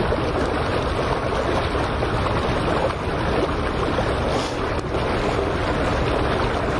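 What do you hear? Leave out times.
Steady rushing noise of wind and lapping water at the water's edge, unchanging throughout.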